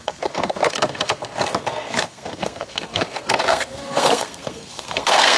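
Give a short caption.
Clear plastic pen packaging crinkling and rustling as it is handled and a pen is pulled out of it.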